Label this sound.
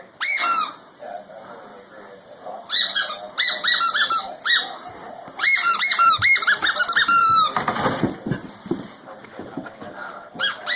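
dog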